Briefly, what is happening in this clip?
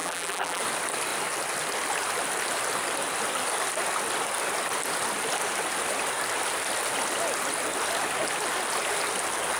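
Shallow river running steadily over a stony bed: an even rushing of water that does not change.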